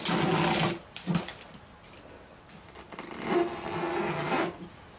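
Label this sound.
tire cutting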